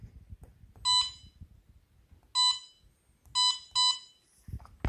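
Siemens HMI touch panel beeping as its on-screen buttons are pressed: four short, identical high beeps, the last two close together. A dull knock follows near the end.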